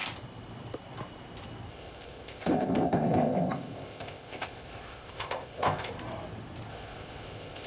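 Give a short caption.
Hand wire tool and wires being worked while a switch pigtail is wired in.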